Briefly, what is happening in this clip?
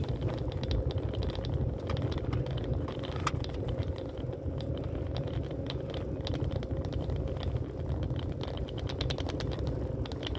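Car driving slowly over an interlocking paving-stone road: a steady low engine and tyre rumble with a hum, and constant small rattles and clicks from the tyres on the pavers.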